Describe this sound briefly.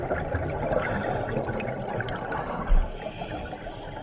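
Scuba diver breathing through a regulator, heard underwater: breaths and bubbling exhalations with no set rhythm.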